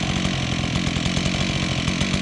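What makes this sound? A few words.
chainsaw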